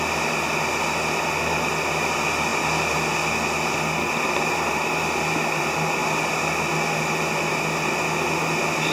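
Steady hum and hiss of running machinery, like a fan, unchanging throughout, with a short knock near the end.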